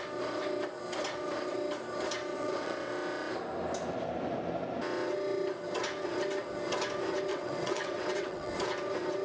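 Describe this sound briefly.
A forge running with a steady mechanical hum, with scattered light clicks and taps, while a steel billet heats to forge-welding temperature.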